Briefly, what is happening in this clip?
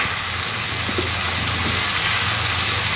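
Minced chicken, fenugreek leaves and tomato-chili puree sizzling steadily in a frying pan, with a few faint ticks later on.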